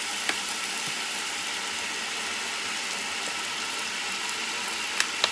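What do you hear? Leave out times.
Homemade longanisa sausages sizzling steadily in a frying pan, the water they were simmered in boiled away, with a few small clicks.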